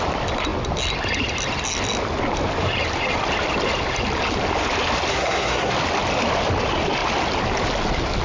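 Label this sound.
waves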